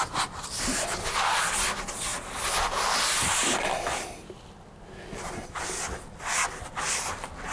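Hands rubbing and pressing a Mega Zorbe melamine foam panel up against the RV's cab-over ceiling: a dry brushing and rubbing sound coming in strokes, with a quieter spell a little past halfway.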